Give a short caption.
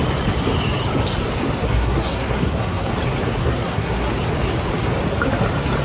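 Steady rain falling, with scattered light taps of raindrops.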